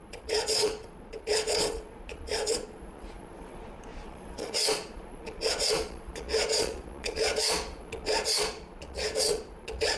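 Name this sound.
file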